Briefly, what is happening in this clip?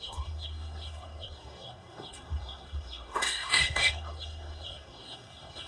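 Farmyard chickens clucking, over a steady run of rapid high-pitched chirping.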